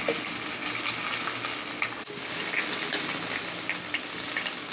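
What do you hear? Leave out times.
Fresh ponnaganti (sessile joyweed) leaves sizzling and crackling in a pan of hot oil just after being added, the sizzle dying down gradually.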